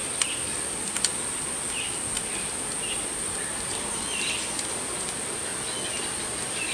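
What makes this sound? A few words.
ambience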